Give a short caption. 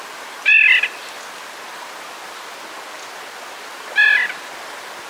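White-breasted nuthatch giving its nasal 'yank' call.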